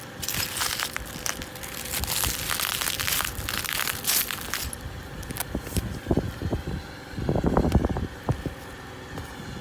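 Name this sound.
glass crushing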